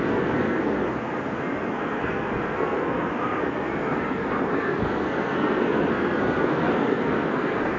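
Sea waves breaking and washing up a sandy beach in a steady rush of surf, with wind buffeting the microphone.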